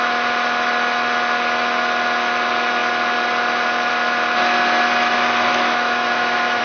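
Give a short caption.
A large car ferry's engines droning across the harbour as it turns in to berth: a steady hum with several fixed tones over a noisy background, sped up fourfold.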